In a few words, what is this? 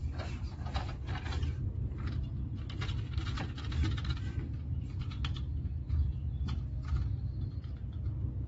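clicks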